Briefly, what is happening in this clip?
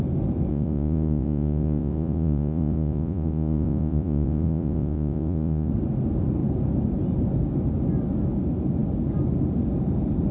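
Jet airliner cabin noise in flight: a steady low rumble with a faint hum running through it.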